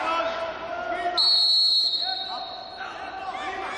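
A referee's whistle gives one shrill, steady blast of about a second, starting about one and a half seconds in and stopping the wrestling action, over voices calling out in a hall.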